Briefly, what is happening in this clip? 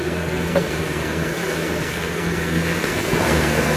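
Engine of an amphibious all-terrain vehicle running steadily.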